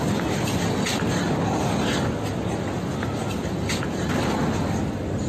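Kitchen knife slicing raw tuna into cubes, with a few faint, scattered taps as the blade meets a plastic cutting board, over low steady background noise.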